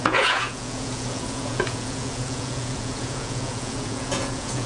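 Korean fish cakes deep-frying in a basket of hot oil: a steady sizzling hiss, with a low steady hum underneath and a short louder burst just after the start.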